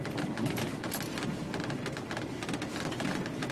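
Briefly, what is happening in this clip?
Cab interior of a 1989 Ford F-350 4WD brush truck driving slowly through snow: a steady low engine and drivetrain drone, with frequent light rattles and clicks from the cab.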